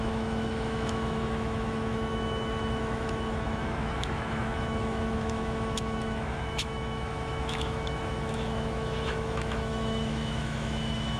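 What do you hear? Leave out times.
Heavy diesel equipment running steadily with a constant hum.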